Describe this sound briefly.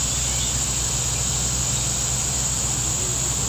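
Steady high-pitched insect chirring over a constant low rumble, with no distinct events.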